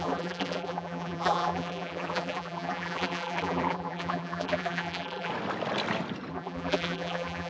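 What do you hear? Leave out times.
Wind buffeting an action camera's microphone on an open boat at sea, mixed with waves washing against the hull, in uneven gusts.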